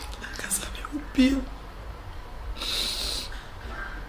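A woman crying quietly, with a short sob about one and a half seconds in and a hissing breath about three seconds in.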